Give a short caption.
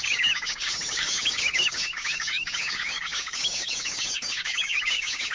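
Noisy chorus of many sooty-headed bulbuls (kutilang) chattering and calling over one another, a rowdy lure recording meant to draw in wild bulbuls.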